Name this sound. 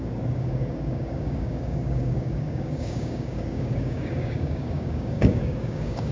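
carillon bells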